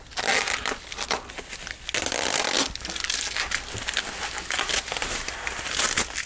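Bubble wrap crinkling and rustling as it is handled and unwrapped, with a loud rip of packing tape being pulled off about two seconds in, lasting about half a second.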